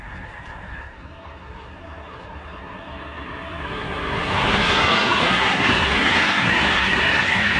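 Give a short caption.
Passenger trains passing through a station at speed, their wheels clattering on the rails. The sound comes in three loud passes broken by abrupt cuts.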